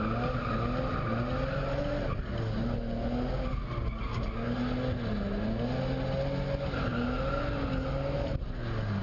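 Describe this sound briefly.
BMW E28's M30B34 straight-six with a Schrick 284 camshaft, heard from inside the cabin, revving up and falling back again and again as the car drifts, with the tyres squealing in repeated stretches.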